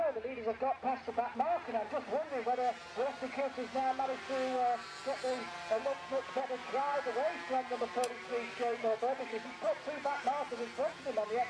BSB 1998 ... 250 race ... commentary ... one point stereo mic to minidisk ... date correct ... time optional ... John McGuinness would have been a wee bit young ...
England, UK, September 1998